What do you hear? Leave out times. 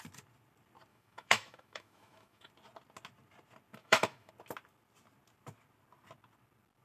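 Irregular clicks, taps and rustles from hands handling a nylon-webbing bottle holder clip with a plastic buckle and snap button while fitting it around the neck of a plastic soda bottle.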